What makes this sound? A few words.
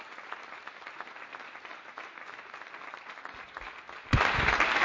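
applause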